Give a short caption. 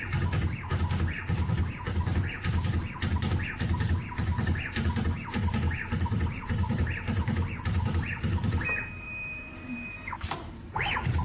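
Automatic battery pack spot welding machine working down a row of cells.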